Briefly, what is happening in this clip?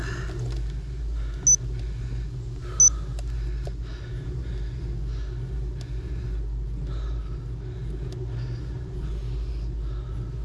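Wind buffeting the microphone while riding a bicycle: a loud, steady low rumble, with faint higher hiss coming and going.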